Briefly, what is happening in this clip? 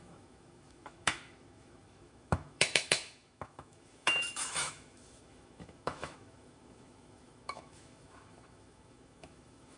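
A metal measuring teaspoon clinks against a baking powder tin and a small ceramic dish in scattered sharp taps.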